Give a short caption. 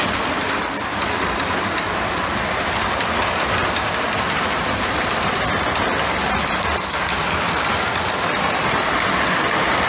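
Model steam locomotive and coaches running along the track.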